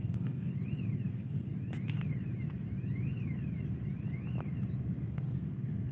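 Outdoor ambience: a steady low rumble, with a faint whistle that rises and falls about once a second and a few sharp clicks.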